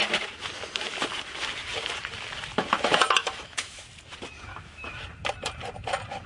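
Nylon stuff sack rustling as a Firebox Scout folding stainless-steel stove is pulled out, then the stove's metal panels clicking and clinking against each other and the table as they are handled.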